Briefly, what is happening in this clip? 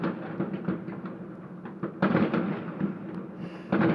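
Aerial New Year's fireworks bursting.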